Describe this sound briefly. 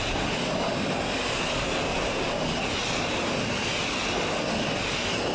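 Pressure-washer lance at a self-service wash spraying a high-pressure water jet onto a motorcycle to blast off mud: a steady hiss with the pump's hum underneath.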